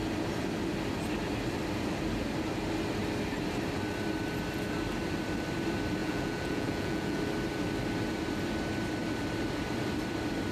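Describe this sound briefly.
Steady cabin noise inside an Airbus A320-232 descending toward landing: the low drone of its IAE V2500 turbofan engines and rushing airflow, with a constant hum underneath.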